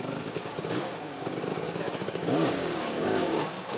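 Off-road motorcycle engine revving up and down in short blips as the rider hops the bike over logs, with the loudest burst about two and a half seconds in.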